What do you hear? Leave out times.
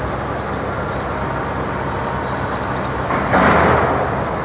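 Outdoor ambience: a steady background hiss with scattered faint, high, short chirps from small birds.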